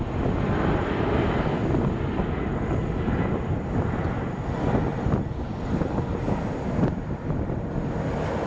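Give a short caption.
Boeing 737 MAX 8 jet engines (CFM LEAP-1B turbofans) running at takeoff power through the takeoff roll.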